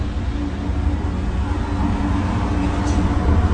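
A steady low rumble with a constant hum, loud and unbroken throughout.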